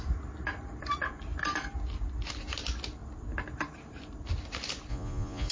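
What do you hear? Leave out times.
Irregular metal clicks and light knocks as a long socket extension turns the screws holding the stator coil plate in an aluminium scooter crankcase.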